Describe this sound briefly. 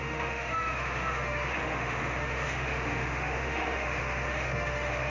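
Excavator's diesel engine running steadily under load, with a steady whining tone from the hydraulics as the boom lowers the bucket into the riverbank mud. A few faint knocks.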